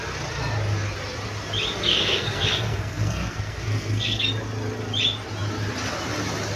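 Corded electric dog clippers buzzing steadily while trimming a small dog's coat, with short high chirps sounding in little clusters several times over the hum.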